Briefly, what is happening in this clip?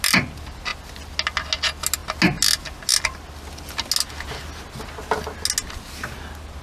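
A wrench clicking and clinking against a fastener at a car's oil sump: scattered, irregular sharp metallic clicks, some ringing briefly, with a little scraping and handling noise in between.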